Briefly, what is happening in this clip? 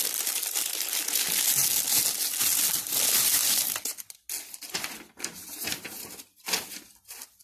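Thin HDPE plastic bag crinkling and rustling as it is handled and pulled off a hair dryer.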